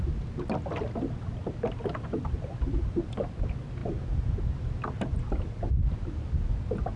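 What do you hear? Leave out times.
Small waves lapping and knocking irregularly against the hull of an aluminum fishing boat, with low rumbling bumps and light clicks.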